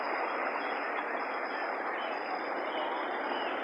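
Steady rush of a fast-flowing river running high over rocks and shallows, with a faint steady high tone above it.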